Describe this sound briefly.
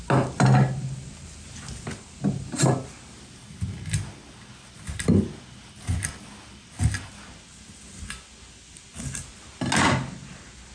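Cleaver and knife knocking against a wooden cutting board as a large fish is cut up: a string of separate thuds and taps.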